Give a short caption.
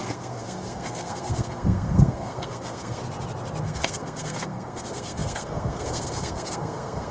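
Paintbrush scrubbing water-based rust converter onto rusty steel square tubing, its bristles rubbing and scratching over the metal.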